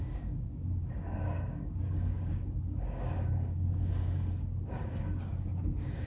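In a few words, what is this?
breathing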